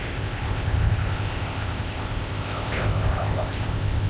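City street traffic: a steady low engine rumble from passing vehicles, swelling about a second in and again near the end.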